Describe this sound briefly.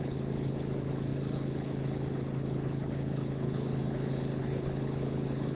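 John Deere zero-turn riding mower with a rear grass bagger, its engine running steadily while mowing.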